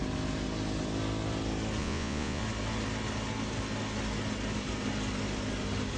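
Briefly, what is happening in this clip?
A small engine running loud and steady.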